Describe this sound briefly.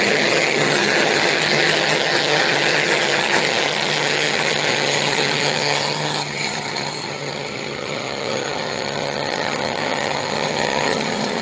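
Racing quad ATV engines at full throttle, their pitch rising and falling as they accelerate and back off through the turns.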